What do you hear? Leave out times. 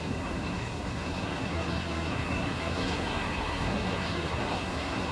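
Heavy diesel engine of a truck-mounted crane or heavy truck running steadily, with a constant low hum and a faint high whine above it.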